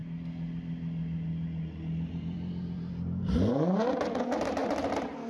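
Audi A6 C7 3.0 TDI V6 diesel idling steadily through a custom turbo-back exhaust, then revved hard about three and a half seconds in. It is held on a hard-cut 'popcorn' limiter, which breaks the note into a rapid string of pops and crackles.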